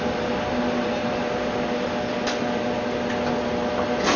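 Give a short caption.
Steady electrical hum inside a Sheffield Supertram passenger car.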